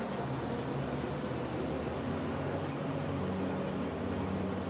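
Steady background noise of an indoor ice rink: a constant low drone with no distinct events.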